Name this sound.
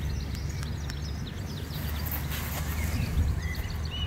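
outdoor ambience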